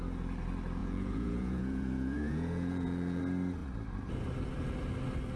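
Kawasaki ZX-6R inline-four sport bike engine accelerating, its pitch rising for a couple of seconds. About four seconds in it gives way to the steady engine and wind noise of riding.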